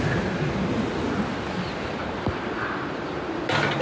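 A golf club striking a ball with a sharp crack right at the start, then quiet, steady outdoor background noise with a single faint tick about two and a half seconds in.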